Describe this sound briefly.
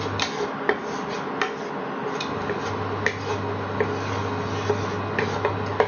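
Wooden spatula scraping and rubbing across a non-stick frying pan as it spreads cooking oil, with scattered light clicks and knocks against the pan.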